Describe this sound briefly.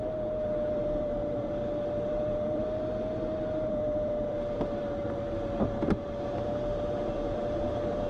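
Steady rush of air over a glider's cockpit, with the audio variometer's single continuous tone, whose pitch follows the climb rate.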